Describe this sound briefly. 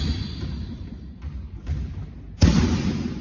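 Volleyball rally in an echoing sports hall: irregular sharp slaps and thuds of hands and forearms hitting the ball, mixed with players' footfalls on the wooden court.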